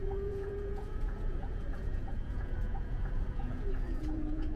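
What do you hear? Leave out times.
Scania Caetano Levante 2 coach heard from inside the cabin while moving.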